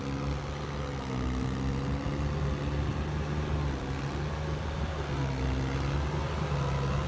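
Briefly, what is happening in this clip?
Sonalika GT-22 compact 4WD tractor's diesel engine running steadily under load while pulling a rotavator through a flooded paddy field for puddling.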